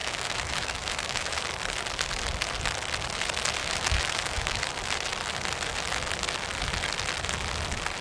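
Wind buffeting the microphone in uneven low rumbles that swell near the end, over a steady crackling rustle.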